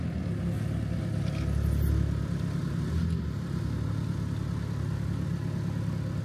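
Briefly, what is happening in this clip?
Ride-on miniature railway locomotive's engine running steadily.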